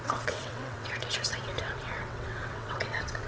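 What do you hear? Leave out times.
A girl whispering close to the microphone, over a steady low hum.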